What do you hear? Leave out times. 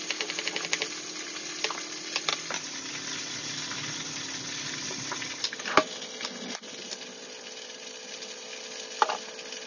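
Kitchen knife chopping a red onion on an end-grain wooden chopping board in quick runs of rapid taps, over the steady sizzle of a pork leg deep-frying in oil.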